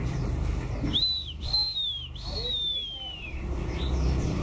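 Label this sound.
songbird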